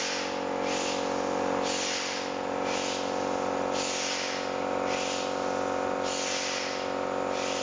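Vertical Tangye steam engine running slowly on compressed air, its exhaust hissing out in puffs about once a second, alternating strong and weaker, over a steady hum.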